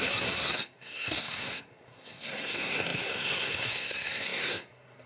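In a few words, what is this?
wood lathe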